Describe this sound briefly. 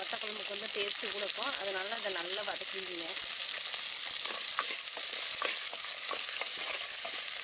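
Shallots and garlic frying in hot oil in a clay pot: a steady sizzle with fine crackling spatter, stirred with a ladle.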